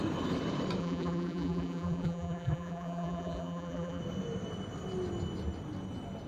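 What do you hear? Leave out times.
Siemens Combino low-floor electric tram approaching and passing close by on ballasted track: rolling wheel noise over a steady electric hum.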